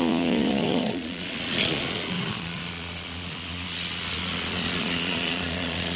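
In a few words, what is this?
bus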